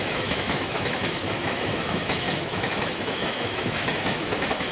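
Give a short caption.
Freight train of container flatcars rolling steadily past on the rails: continuous wheel-and-rail rumble with rhythmic clickety-clack as the wheels cross rail joints, and a brief thin wheel squeal now and then.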